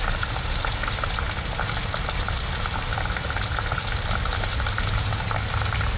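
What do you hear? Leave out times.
Water running into a small pond from an inlet pipe, a steady bubbling babble with many small crackles and splashes over a low rumble.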